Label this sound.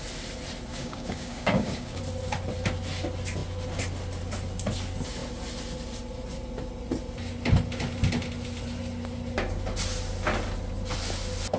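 kitchen noise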